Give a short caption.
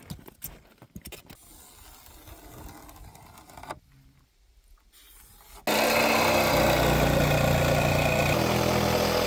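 Irregular scraping and clicking of rigid foam insulation being cut and handled.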